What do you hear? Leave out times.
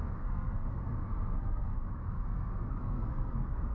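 Car driving steadily at highway speed: a constant low rumble of tyres on the road and the running engine, with no change in pace.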